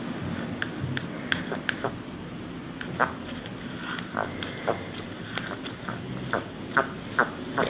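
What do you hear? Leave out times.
Wooden stirring stick clicking and scraping against a small plastic cup while thick two-part foam resin is mixed and scraped out into a silicone mould.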